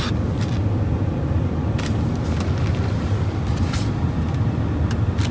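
A Ford Expedition idling, heard from inside the cabin as a steady low hum, with a few light clicks and rustles of handling scattered through it.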